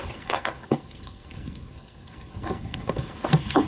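Plastic bucket and basket of a Lavario portable clothes washer knocking and scraping as wet laundry is handled: a few scattered knocks in the first second and again near the end, with a quieter stretch in the middle.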